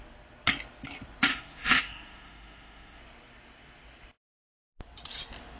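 Metal fork clinking against a ceramic plate: four sharp clinks in quick succession about a second in. After a brief cut to silence, a louder clatter comes in suddenly and slowly fades.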